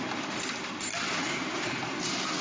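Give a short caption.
A stainless-steel roller fruit grading machine running with a steady mechanical hum.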